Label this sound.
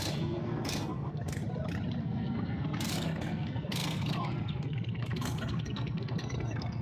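motorcycle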